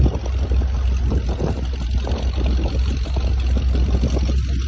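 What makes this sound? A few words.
vehicle engine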